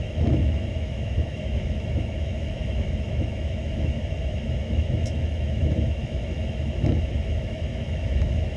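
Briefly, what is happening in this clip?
Boeing 737-800 cockpit noise on the ground: a steady rumble of the idling engines and cabin air, with a few soft thumps from the wheels rolling over the taxiway.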